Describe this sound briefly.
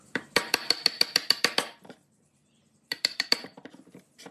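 Steel wood chisel cutting out a notch in pallet wood by hand: runs of quick, sharp clicking taps, several bursts separated by short pauses.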